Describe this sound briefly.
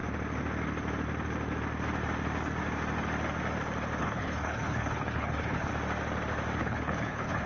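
Al-Ghazi tractor's diesel engine running steadily under load as it drives a front-mounted reaper binder through standing wheat.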